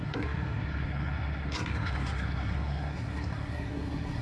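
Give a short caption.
Everun ERE18 mini excavator's diesel engine running steadily at idle, a low even hum.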